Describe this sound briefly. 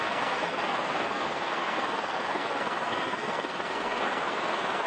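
Helicopter running steadily, heard from inside the cabin: a constant, unbroken engine and rotor noise with a faint steady whine.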